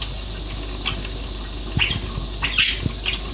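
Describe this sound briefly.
Kitchen tap running a thin stream into a stainless steel sink, a steady wash of water.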